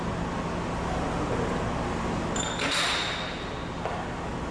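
Steady hum of a CIDAN sheet-metal folding machine, with a short metallic scrape about three seconds in.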